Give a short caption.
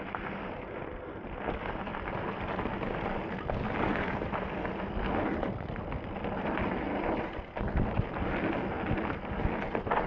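Specialized Stumpjumper mountain bike ridden over a rough dirt trail: continuous tyre and drivetrain noise with knocks and rattles over bumps, and wind buffeting the microphone.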